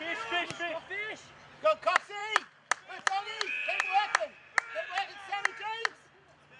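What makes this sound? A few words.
clapping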